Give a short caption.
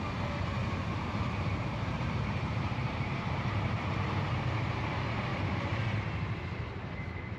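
An electric train passing close by.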